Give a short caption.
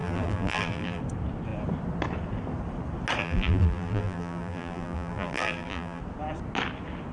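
Softball bat hitting pitched softballs in batting practice.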